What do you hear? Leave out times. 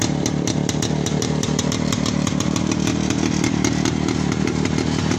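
ČZ 175 type 505 cargo scooter's 175 cc single-cylinder two-stroke engine running steadily, freshly revived after standing for years.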